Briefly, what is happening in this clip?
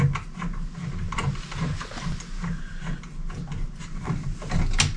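Hand screwdriver backing the screws out of the x-ray switch's metal mounting bracket.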